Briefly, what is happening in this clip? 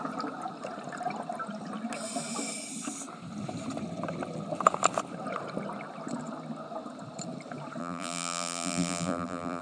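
Scuba diver breathing through a regulator underwater.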